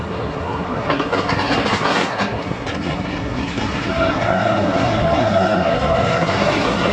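Expedition Everest roller coaster train running along its track, a loud rushing rumble with clattering early on. In the second half a rider gives one long held scream.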